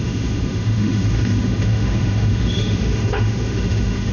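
Steady low rumble of a vehicle's engine and tyres, heard from inside the cabin while creeping along in traffic. A short horn toot sounds about three seconds in.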